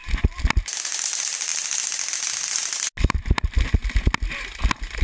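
Airsoft guns firing on full auto: about half a second in, a fast, even rattle runs for about two seconds. Before and after it come irregular heavy thuds from a camera carried at a run.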